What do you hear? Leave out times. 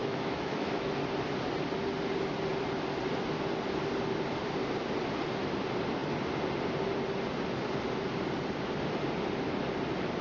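Processing machinery of a french fries production line running: a steady rushing noise with a constant mid-pitched hum.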